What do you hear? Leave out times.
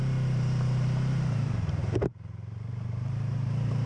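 Yamaha YZF-R3's parallel-twin engine running at a steady riding speed, under wind noise and a rough low rumble from the gravel road surface.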